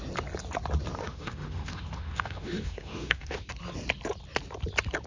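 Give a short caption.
Elderly pig chewing banana with its mouth open.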